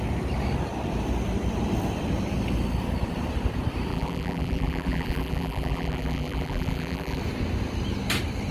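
Wind buffeting the microphone: a steady low rumble, with a single short click near the end.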